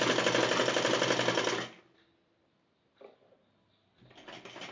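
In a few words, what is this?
sewing machine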